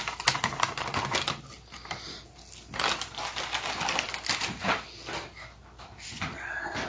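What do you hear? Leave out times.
Foil MRE ration pouches crinkling and rustling as they are handled, with irregular clicks and taps.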